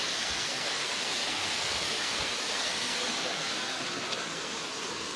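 Muddy floodwater of a swollen stream rushing steadily over and past a washed-out culvert: a constant, even sound of fast-flowing water.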